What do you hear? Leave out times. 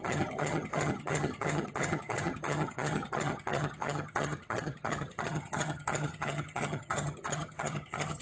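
Air-cooled diesel engine running steadily with an even, rapid chugging beat as it drives a brick kiln's draft fan by V-belts.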